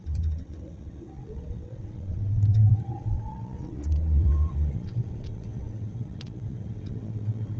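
A car heard from inside its cabin as it pulls away from a stop and accelerates, with low engine and road rumble. A whine from the drivetrain rises steadily in pitch for about four seconds, then drops away as the car settles into cruising.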